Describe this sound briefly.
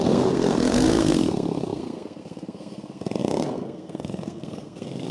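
Small gas drift-kart engine revving up and down again and again through the slides, over the hiss of plastic HDPE sleeves sliding on concrete.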